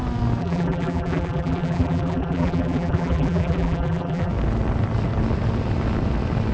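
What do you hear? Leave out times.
Multirotor drone's motors and propellers humming steadily, heard through the camera riding on the drone, with heavy wind rush on the microphone.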